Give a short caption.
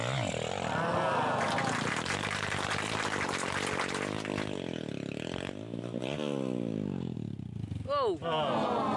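Off-road motorcycle engines revving hard on a steep dirt hill climb, pitch rising and falling with the throttle.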